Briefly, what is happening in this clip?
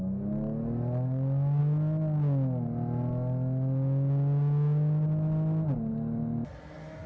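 Lexus IS300's 2JZ-GE straight-six heard from inside the cabin as the car pulls forward at low speed.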